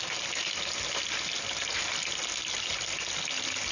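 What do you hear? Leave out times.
Spice-marinated fish pieces deep-frying in hot oil in a frying pan, freshly added over medium heat: a steady sizzle thick with fine crackling pops.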